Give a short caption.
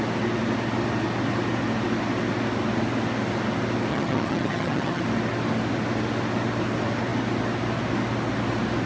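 Automatic rollover car wash running with a steady machine hum.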